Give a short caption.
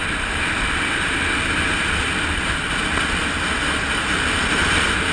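Wind rushing over the microphone of a camera on a fast road descent, with tyre and road rumble underneath.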